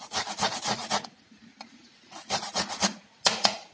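Whole amla (Indian gooseberry) rubbed back and forth on a small metal hand grater over a steel plate: rasping grating strokes in three bursts, the last short and sharp.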